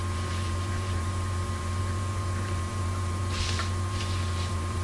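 Steady low electrical hum with room tone, and a faint brief rustle about three and a half seconds in.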